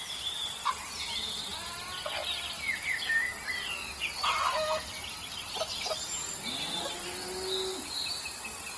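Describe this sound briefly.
Morning countryside ambience: many birds chirping and calling in short scattered bursts over a steady high insect buzz.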